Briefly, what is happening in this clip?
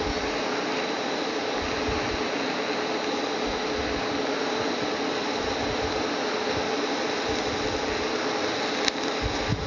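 TIG welding arc burning steadily while silicon bronze filler rod is fed into a cast iron casting: an even hiss with a steady hum.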